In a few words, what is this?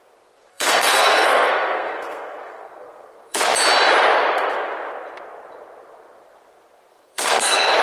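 rifle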